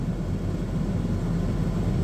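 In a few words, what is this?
telephone ring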